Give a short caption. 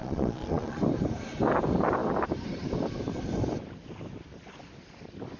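Wind buffeting a phone's microphone: a rumbling noise that swells and drops in gusts.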